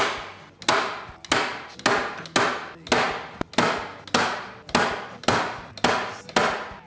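Hand-squeezed staple gun firing over and over, about fourteen sharp snaps a little over half a second apart, as it staples carpet onto a round speaker spacer ring.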